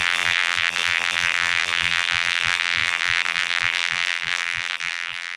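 Audience applauding, a dense patter of many hands clapping that fades out gradually toward the end.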